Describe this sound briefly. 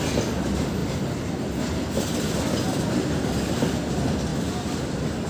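Goods train of tank wagons rolling past: a steady rumble of steel wheels on the rails, with a few sharp clicks and clanks now and then.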